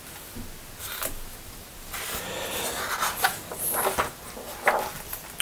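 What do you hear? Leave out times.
Pages of a large hardcover book turned by hand: a few soft swishes and rustles of paper as the leaves slide over one another.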